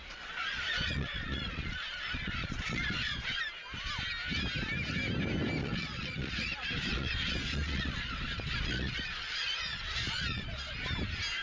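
A large gull colony calling all at once: a dense, unbroken din of overlapping squawks and cries from many gulls, so loud it drowns out everything else.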